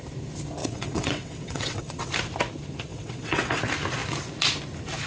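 Paper and cardboard rustling and scraping as a printed paper inner sleeve is slid out of a record jacket and a vinyl LP is drawn out of the sleeve, with scattered soft scrapes and one sharp click about four and a half seconds in.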